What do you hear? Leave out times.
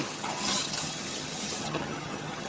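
Close-up handling of a MacBook Air and its cardboard box by hand: light clicks and taps of fingers on the aluminium body.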